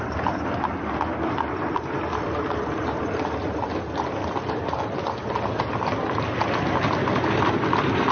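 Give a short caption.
Added street sound.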